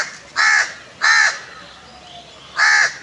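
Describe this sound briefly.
A crow cawing.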